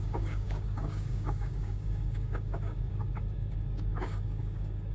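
Wooden spatula stirring and scraping a thick tomato-onion masala around a non-stick frying pan: quiet, irregular scrapes about two a second, over a steady low hum.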